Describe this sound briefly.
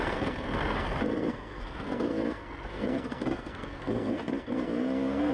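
2017 Yamaha YZ250 two-stroke single-cylinder engine revving up and down repeatedly on tight, rough forest single track, with clatter and scraping from the bike over the bumps.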